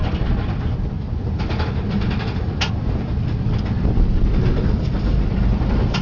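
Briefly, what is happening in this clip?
Roller coaster train in motion heard from a rider's seat: a steady low rumble mixed with wind on the microphone, with a few short sharp clicks.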